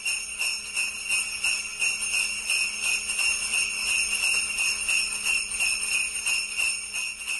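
Sleigh bells shaken in a steady rhythm, about three shakes a second, jingling continuously.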